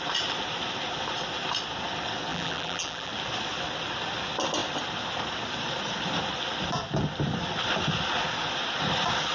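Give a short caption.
Vegetables sizzling in a stainless steel pan while a spatula stirs them, with irregular scrapes and knocks of the spatula against the pan.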